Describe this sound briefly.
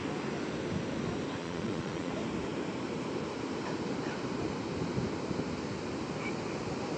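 Ocean surf: a steady rush of small waves breaking and washing up over the wet sand.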